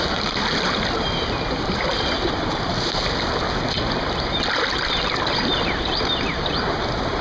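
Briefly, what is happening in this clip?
Shallow creek water sloshing and splashing now and then as a person wades in rubber waders and works a trap stake in the water, with scattered short splashes and knocks over a steady wash of noise.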